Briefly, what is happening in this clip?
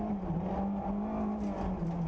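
Peugeot 205 Rallye's four-cylinder engine driven hard on a rally stage, heard from inside the cabin: it runs at high revs, rising and falling as the car accelerates and slows.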